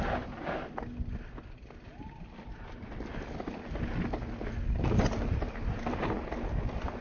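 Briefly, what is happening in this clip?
Downhill mountain bike ridden fast on a dirt trail: wind rushing over the helmet camera, tyres running on dirt and gravel, and the bike rattling and knocking over bumps and jump landings.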